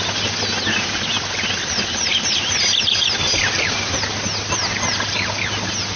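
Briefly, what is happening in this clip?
African wild dogs twittering: faint, high, falling chirps repeated in quick irregular runs, over a low steady hum.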